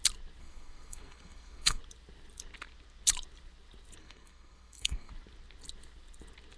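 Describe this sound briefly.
A person chewing and crunching a mouthful of homemade granola with almonds and sunflower seeds, close to a headset microphone.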